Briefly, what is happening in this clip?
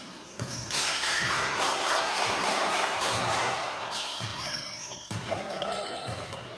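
Indoor basketball game: players' voices calling out across the court over a bouncing basketball and short sharp knocks of play, in a reverberant gym hall.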